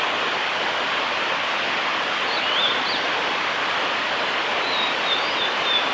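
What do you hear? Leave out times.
Male blue-and-white flycatcher singing.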